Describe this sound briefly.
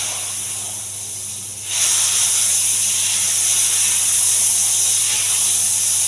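Handheld bidet sprayer hissing as it sprays water onto a wet tiled floor, with a string mop swishing over the tiles.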